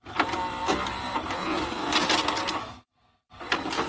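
Video cassette recorder mechanism whirring and clicking under a thin, steady high whine, in two spells separated by a brief silence near the end.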